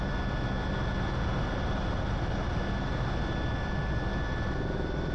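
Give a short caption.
Helicopter's turbine engine and rotor running in flight, heard inside the cabin: a loud, steady drone with a thin high whine on top.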